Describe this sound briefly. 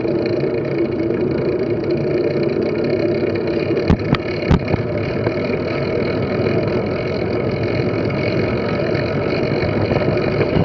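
Fixed-gear track bike rolling at speed on a wooden velodrome track: a steady rush of wind on the microphone with the hum of tyres on the boards.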